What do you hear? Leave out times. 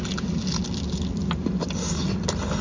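Close-up chewing and biting of crispy fried chicken, with short crunchy crackles scattered throughout, over a steady low hum.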